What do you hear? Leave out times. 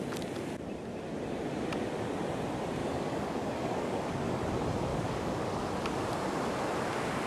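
Ocean surf breaking and washing up a sandy beach, with wind on the microphone.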